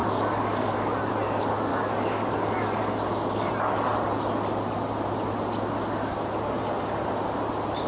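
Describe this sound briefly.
Outdoor ambience.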